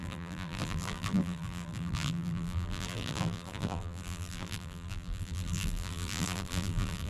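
Plastic drink bottles knocking and crinkling against one another as a hand rummages through them in a chest cooler, in irregular clicks and knocks over a steady low rumble of street traffic.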